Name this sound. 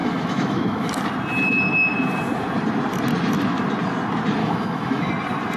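freight train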